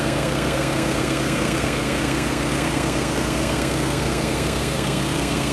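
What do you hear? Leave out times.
Small engine running steadily at a constant speed, powering the pumping of water out of a flooded mine pit.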